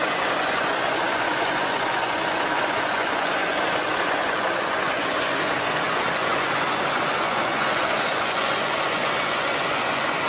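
A motor vehicle's engine running steadily: a dense, even noise with no clear beat or pitch.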